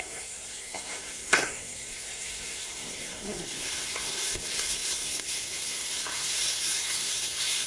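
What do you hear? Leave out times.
Turtle meat and potatoes sizzling in a metal wok over a wood fire, with a metal spatula scraping and knocking against the pan several times.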